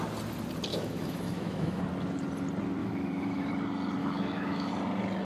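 Piper Super Cub bush plane in flight, its engine and propeller droning steadily, with rushing air.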